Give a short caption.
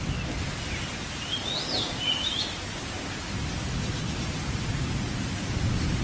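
Steady rain hiss with an uneven low rumble beneath it. Small birds chirp in quick runs of short, high notes.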